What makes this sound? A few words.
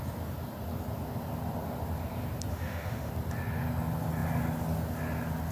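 crow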